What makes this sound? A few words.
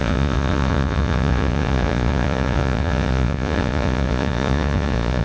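ATV engine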